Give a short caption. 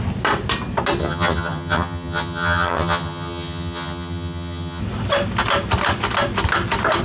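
A steel lawn mower blade being handled: irregular short metallic clicks and scrapes.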